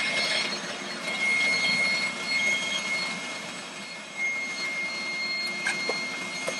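Prolux wet/dry garage vacuum running while its floor tool and wand are worked over carpet: a steady motor whine over the hiss of suction, with the footage played back at four times speed. A few light knocks near the end.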